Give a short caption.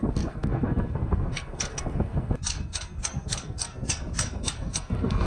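Runs of sharp metallic clicks from hand tools working the steel mounting bracket on a tower.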